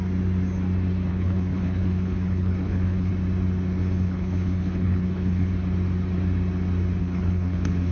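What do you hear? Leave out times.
De Havilland Canada Twin Otter's turboprop engines and propellers droning steadily in the cabin on the approach to the beach landing.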